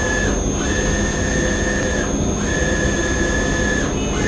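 Roland wide-format inkjet printer running a print job: a steady high whine from its print-head carriage sweeping across the media, breaking off briefly about every two seconds, three times, between passes. A constant faint higher tone and a low hum run beneath it.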